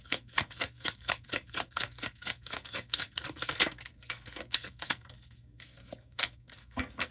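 Tarot deck being shuffled by hand: a quick run of crisp card clicks, about eight to nine a second, thinning to a few scattered clicks after about four seconds.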